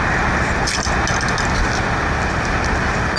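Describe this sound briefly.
Steady traffic noise from the freeway.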